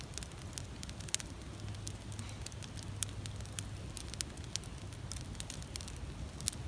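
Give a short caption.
Small wood campfire crackling faintly, with scattered sharp pops, a few louder ones standing out.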